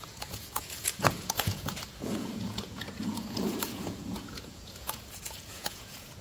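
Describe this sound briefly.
Irregular knocks and taps from a resin jug and brush being handled while fibreglass mat is wetted out on a boat mould.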